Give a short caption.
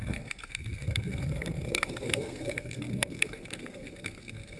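Underwater sound heard through a camera housing.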